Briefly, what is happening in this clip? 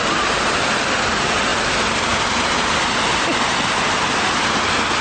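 Fountain jets splashing into their pools: a steady rush of falling water.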